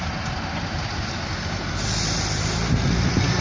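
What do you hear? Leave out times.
Diesel engine of a heavy three-axle truck running under load as it pulls a silage trailer, its rumble and pitch changing as it drives past and across the field.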